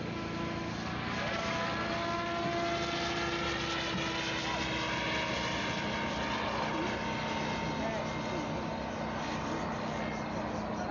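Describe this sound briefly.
Radio-controlled F3C aerobatic model helicopter flying, its engine and rotor pitch gliding slowly up and down through the manoeuvres.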